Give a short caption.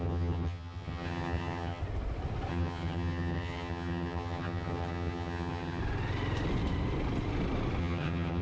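Motorcycle engine running steadily as the bike rides over a rough gravel and rock track.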